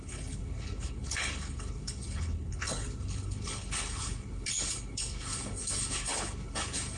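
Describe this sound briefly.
Scattered light clicks and taps of kitchen utensils and dishes being handled while food is arranged, over a low steady hum.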